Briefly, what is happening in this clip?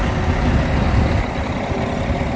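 Concrete mixer truck backing up: a heavy diesel engine running, with an intermittent reversing beeper and two short air-brake hisses.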